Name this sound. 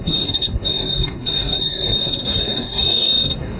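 pinpointer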